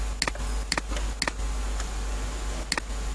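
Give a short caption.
Computer mouse button clicking: about fourteen single sharp clicks at uneven spacing as anchor points are placed with a pen tool, over a steady low hum.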